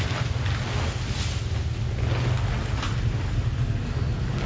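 Large tent sheet rustling and crackling in several short bursts as it is lifted and spread out, over a steady low rumble of wind on the microphone.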